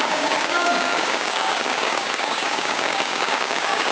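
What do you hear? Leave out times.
Heavy rain falling steadily on the river and its banks, a dense even hiss with no breaks.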